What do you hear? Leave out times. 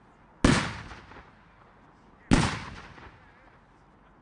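Air bomb firework cake firing shot by shot.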